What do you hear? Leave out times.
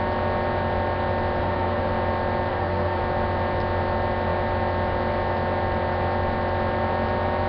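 Steady electrical hum made of several unchanging tones over a faint hiss.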